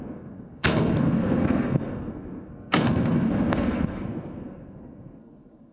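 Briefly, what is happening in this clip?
Ikon Weapons G223 pistol, a Micro Galil-pattern 5.56×45mm pistol with an 8.3-inch barrel, firing single shots.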